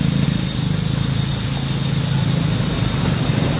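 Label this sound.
vehicle engine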